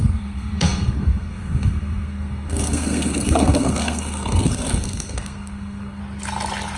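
Thin stream of water pouring and splashing into a plastic basin of shallow water, starting about two and a half seconds in, easing briefly and picking up again near the end. Before it, a few light splashes from a parrot bathing in the water.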